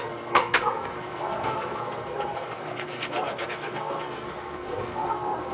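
Siberian huskies panting, with two sharp knocks close together about half a second in.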